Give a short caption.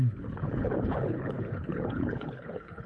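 Scuba diver breathing through a regulator underwater: a hiss through the demand valve on each inhale.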